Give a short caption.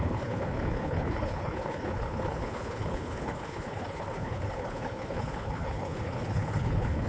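Diesel engine of a 2008 Peterbilt 388 semi tractor idling steadily.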